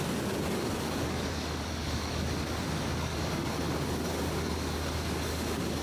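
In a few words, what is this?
sea waves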